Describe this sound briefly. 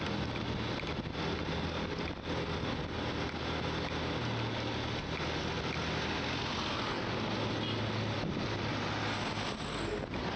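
Yamaha motorcycle engine running on the move, heard from the bike itself, with steady wind rush on the microphone; the engine note shifts up and down a few times as the speed changes.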